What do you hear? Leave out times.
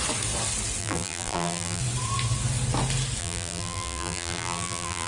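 Cauliflower and potato frying with spice paste in oil in a kadai: a steady sizzle that slowly eases off.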